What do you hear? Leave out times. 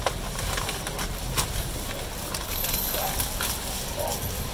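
Brown food-wrapping paper being folded around a portion of rice, crinkling and rustling, with sharp crackles scattered through, over a steady low hum.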